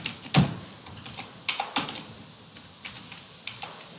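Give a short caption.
Computer keyboard typing.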